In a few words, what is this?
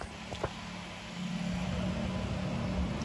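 car engine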